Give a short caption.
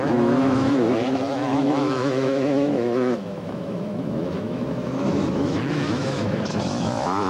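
Two-stroke motocross bikes racing, several engines revving up and down rapidly as the throttle is worked.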